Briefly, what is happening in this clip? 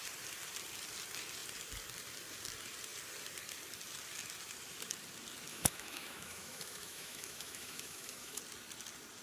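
HO-scale model train running on its track, heard close up from a camera riding along: a steady rattling hiss with a few sharp clicks.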